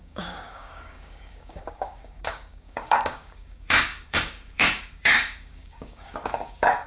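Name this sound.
board knocking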